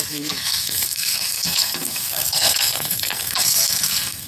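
Metal shovel scraping and digging into loose, gravelly red soil: repeated gritty scrapes with sharp clicks of small stones.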